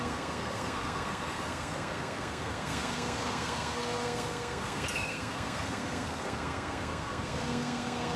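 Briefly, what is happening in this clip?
Automatic wood panel jointing and cutting line running.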